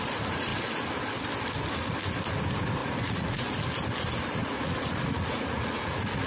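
Plastic packaging rustling and crinkling as it is handled and cut open, with short crackles, over a steady background noise.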